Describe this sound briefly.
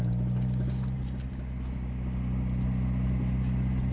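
Mazda Miata's four-cylinder engine heard from inside the cabin while driving.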